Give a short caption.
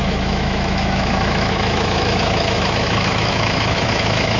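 John Deere 5100R tractor's four-cylinder diesel engine idling steadily.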